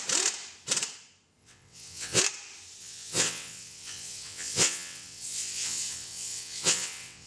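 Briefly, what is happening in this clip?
Air-powered wrench running in short bursts, about a dozen with pauses between, spinning in and snugging up the drive flange bolts on a front wheel hub.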